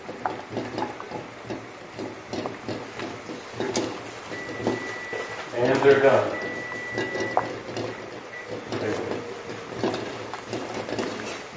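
Saucepan of water at a gentle rolling boil with two eggs in it, bubbling softly, under faint voices in the background. A faint high steady tone sounds about midway, breaking off once.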